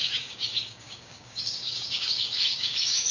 Tommy Thompson Park, Toronto, ON, Canada - WLD 2018: Swallows at Tommy Thompson Park
A covered outdoor education area in Tommy Thompson Park that has been taken over by swallows as a nesting area.
18 July 2018